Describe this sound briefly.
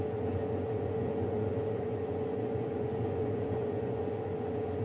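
Oven running while cookies bake.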